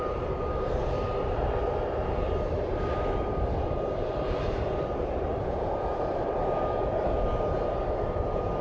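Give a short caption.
Bombardier Global 7500 business jet's turbofan engines running at low power as the jet taxis: a steady jet whine with a constant high tone over a low rumble.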